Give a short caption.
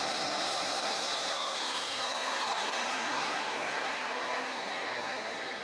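F-35A Lightning II's Pratt & Whitney F135 turbofan spooling down.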